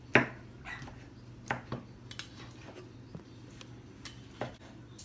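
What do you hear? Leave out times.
Large kitchen knife chopping cooked beef suadero on a wooden cutting board: about ten irregular knocks of the blade striking the board.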